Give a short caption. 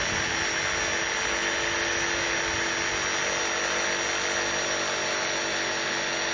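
DeWalt jigsaw starting up and cutting steadily through a door panel along a curved line: a high motor whine over the rasp of the blade.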